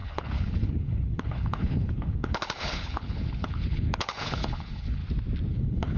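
CZ BREN 2 assault rifle firing on a range: a string of single shots, with a quick burst of several rounds a little under two and a half seconds in and another near the end, over a steady low rumble.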